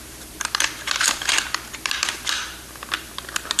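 Light metallic clicks and taps of a Mossberg 500 shotgun's bolt and carrier being worked into the receiver by hand, a quick irregular cluster through the middle and a couple more near the end.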